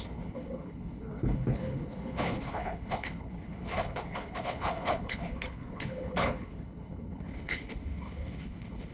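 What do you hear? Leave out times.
Dishes and utensils clinking and knocking in a kitchen.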